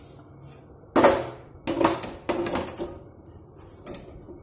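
Metal baffle filter of a kitchen chimney hood clanking as it is pulled out and handled: one sharp clank about a second in, then several lighter knocks.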